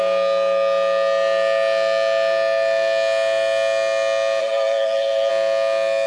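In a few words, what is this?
siren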